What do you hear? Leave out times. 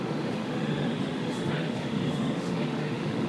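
Steady drone of a small airplane's cockpit in flight: engine and airflow noise, unchanging throughout.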